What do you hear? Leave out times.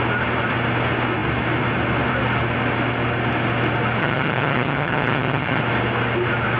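Steady low hum under a loud, even hiss, unchanging throughout.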